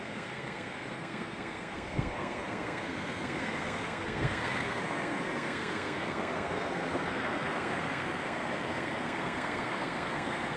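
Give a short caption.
Stream water rushing and splashing over boulders below a small waterfall.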